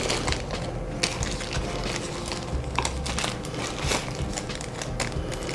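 Small plastic zip-top packets of dye chips crinkling and rustling as they are handled and sorted, with scattered soft crackles and a few sharper clicks.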